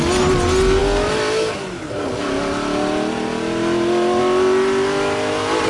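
Car engine accelerating hard, its pitch climbing, dropping at a gear change about two seconds in, then climbing again before fading out near the end.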